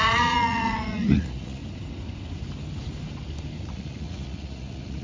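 Black panther giving one long call about a second and a half long, rising and then slowly falling in pitch and ending with a short knock. A low steady rumble follows.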